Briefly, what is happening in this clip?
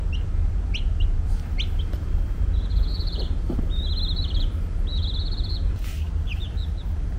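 Baby chick peeping: many short high cheeps, each falling in pitch, coming in quick runs.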